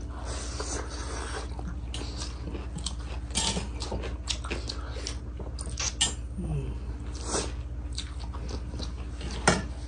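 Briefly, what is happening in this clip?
Close-up chewing of food eaten by hand, with scattered short crunchy clicks and fingers scraping against metal plates.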